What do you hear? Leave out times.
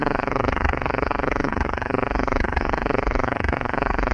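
A steady, unchanging buzzing hum with many overtones, and nothing else happening.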